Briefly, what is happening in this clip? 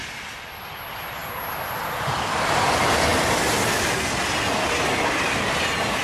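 Trains passing at speed on an electrified line, in three edited takes. First the last Corail coaches roll past with a hissing rush.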